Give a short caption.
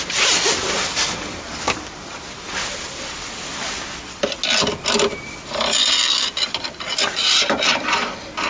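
Metal-on-metal scraping and rubbing as a threaded stainless steel studding drawbar is slid through the Myford ML7 lathe's hollow spindle and the boring head's MT2 taper shank is pushed into the spindle nose. There are irregular scraping runs.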